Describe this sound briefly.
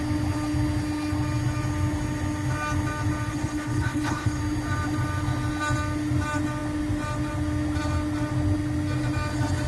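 CNC router spindle running at a steady high pitch while the bit carves a wooden cylinder turning on the rotary fourth axis, with rough cutting noise underneath.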